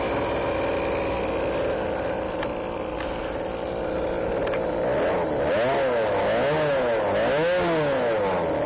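Goped G2D Sport's small Zenoah G2D two-stroke engine idling steadily, then revved up and let back down about three times in quick succession over the last few seconds.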